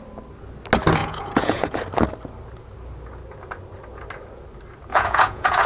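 Handling noise as the camera is set down near the airsoft rifle: a sharp knock about a second in, followed by a quick run of rattling clicks and knocks, then another cluster of sharp clicks near the end.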